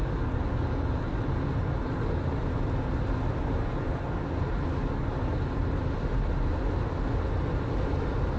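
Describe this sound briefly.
A car driving at a steady pace: even engine hum and road rumble.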